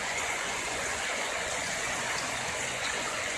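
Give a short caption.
Shallow river rapids rushing over rocks: a steady, even rush of flowing water.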